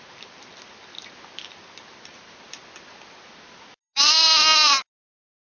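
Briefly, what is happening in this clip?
A cat chewing dry kibble from a bowl: faint, scattered crunching clicks.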